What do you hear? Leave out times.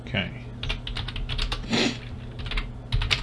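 Typing on a computer keyboard: short bursts of quick keystrokes with brief pauses between them.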